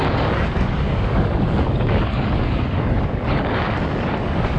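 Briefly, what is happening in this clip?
Wind buffeting an action camera's microphone as a snowboard rides downhill, with the board's steady rush through fresh powder underneath.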